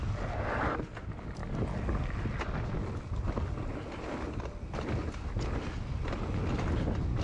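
Wind rumbling on the microphone of a camera riding on a mountain bike as it runs fast down a rocky trail. Frequent knocks and rattles come from the tyres and frame over the rocks.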